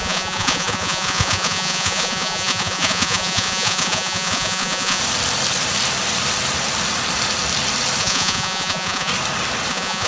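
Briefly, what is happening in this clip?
Spice paste with lemongrass sizzling steadily as it is fried and stirred in a wok with a silicone spatula.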